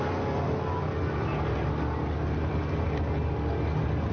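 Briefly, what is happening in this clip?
A 1967 Chevrolet Chevelle and a 1967 Pontiac GTO drag racing. Both engines hold loud, steady revs at the starting line.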